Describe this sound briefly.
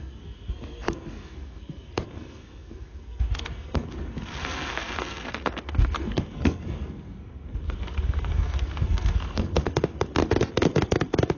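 Fireworks going off.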